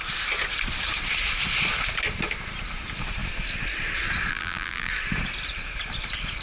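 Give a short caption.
Small birds chirping against outdoor background noise.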